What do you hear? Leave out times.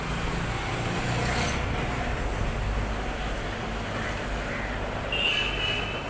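A steady low background rumble.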